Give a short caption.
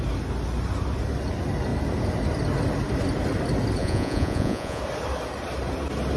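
Sport motorcycle riding through traffic.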